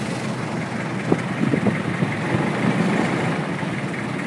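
Motorboat engine running steadily as the boat travels across the water, with a few uneven bumps of noise in the middle.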